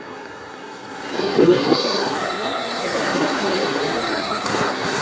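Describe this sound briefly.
Wind rushing over an FPV model aircraft's onboard camera, with a thin high whine that slowly rises in pitch.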